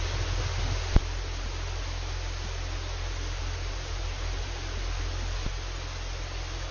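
Steady, loud hiss over a low hum, with a few faint clicks. The level drops slightly about a second in.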